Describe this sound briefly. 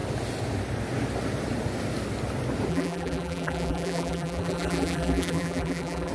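Sea waves washing against shore rocks, with wind buffeting the microphone.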